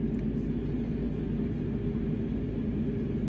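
Steady airliner cabin noise in flight: a constant deep rumble of engines and airflow, heard from a window seat.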